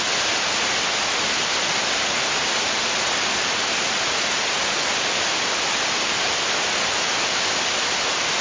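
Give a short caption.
Shirahige Falls pouring down a rock face into the rapids of the Biei River: a steady, unbroken rush of water.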